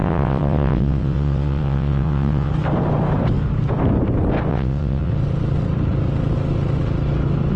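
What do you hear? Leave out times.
Motorbike riding at a steady pace: the engine runs with an even hum that shifts a little in pitch a few times, under heavy wind buffeting on the microphone.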